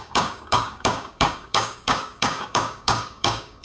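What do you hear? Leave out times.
Hammer blows on the hardened-steel ABUS 83/80 padlock, trying to drive out a part that is stuck fast.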